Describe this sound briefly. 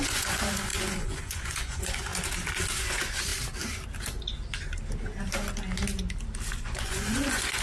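White paper sandwich wrapping rustling and crinkling as a baguette is moved about on it, in short irregular crackles.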